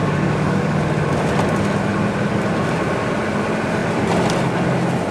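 Dodge pickup truck driving along a dirt road, heard from inside the cab: a steady engine hum over tyre and road noise.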